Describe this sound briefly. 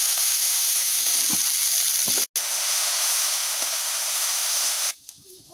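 Tomatoes and spice paste sizzling hard in a hot kadai, stirred with a metal spatula, with a few light knocks.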